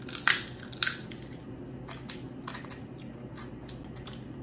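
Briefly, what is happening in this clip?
Crab leg shells cracking and crunching as they are broken apart by hand: a run of small crackling clicks.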